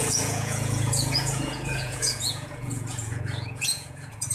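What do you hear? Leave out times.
Caged konin ijoan, a small songbird, calling in many short, high chirps and twitters.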